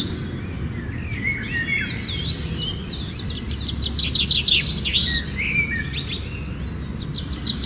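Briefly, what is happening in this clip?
Several birds chirping and singing, with rapid trills and short whistled notes, faint throughout.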